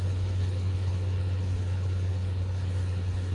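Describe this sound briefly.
Cessna 182G's six-cylinder Continental O-470 piston engine and propeller running in flight, heard from inside the cockpit as a steady low drone.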